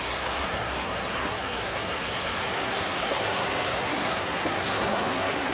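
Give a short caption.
Steady wash of sea and wind along the shore, an even hiss without distinct events.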